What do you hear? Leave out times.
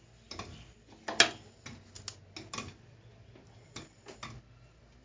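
Popcorn kernels popping inside a closed aluminium pressure cooker.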